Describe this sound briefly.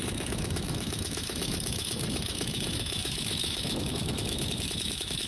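Paramotor engine running steadily.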